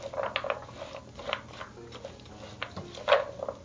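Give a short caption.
A wooden spatula stirring glazed sweet pumpkin chunks and nuts in a nonstick pan: irregular knocks and scrapes of the spatula and food against the pan.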